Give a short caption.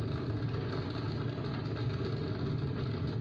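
Speedboat engine running steadily under way, mixed with wind and water rushing past the hull.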